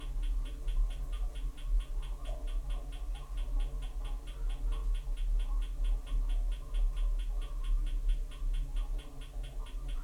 Lukniai, Lithuania, in a well
some old well found in a meadow. actually very silent sound, I've normalized it